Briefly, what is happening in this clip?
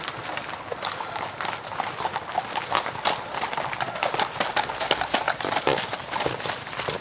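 Hoofbeats of several horses on the move: a dense, irregular run of hoof strikes.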